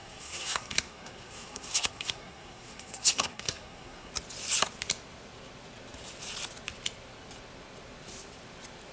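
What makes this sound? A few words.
card pack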